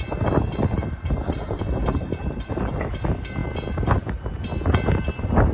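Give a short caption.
Amtrak train hauled by an ACS-64 electric locomotive running on the track: a rattling, clattering wheel-and-rail noise with a faint steady high whine.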